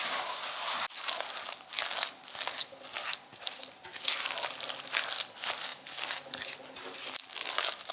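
Silicone spatula stirring and pressing a thick mixture of breadcrumbs, grated vegan cheese, parsley and mashed eggplant against a glass bowl. It makes repeated short scraping, gritty strokes, one or two a second, in an uneven rhythm.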